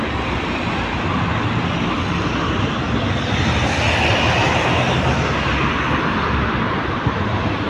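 Steady road traffic noise, swelling for a couple of seconds about four seconds in as a vehicle passes.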